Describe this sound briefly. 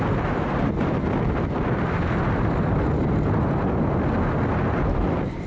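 Suzuki Raider 150 Fi single-cylinder four-stroke engine running at road speed, heard from the rider's seat under a steady rush of wind noise.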